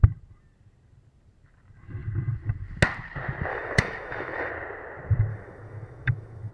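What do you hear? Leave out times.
Shotgun fire.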